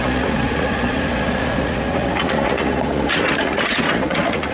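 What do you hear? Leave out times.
Hydraulic excavator running steadily while its bucket digs a trench in soil, with clusters of sharp knocks and scrapes from the bucket and boom.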